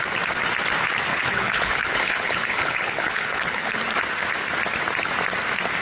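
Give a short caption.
Sustained applause from a concert hall audience: a dense, steady patter of many hands, with individual claps close by standing out sharply.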